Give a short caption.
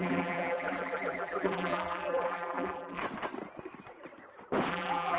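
Horses splashing through a river.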